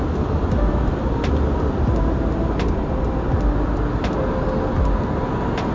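City street traffic with a bus going by: a steady low engine rumble and road noise, with a few faint whining tones. Short sharp clicks come through it every half second or so.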